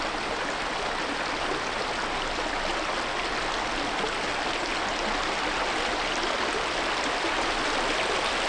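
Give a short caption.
The River Etherow running, a steady rush of flowing water.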